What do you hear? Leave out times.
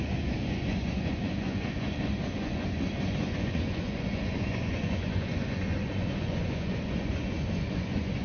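Covered hopper cars of a freight grain train rolling past: steady wheel-on-rail noise with the clickety-clack of wheels passing over rail joints.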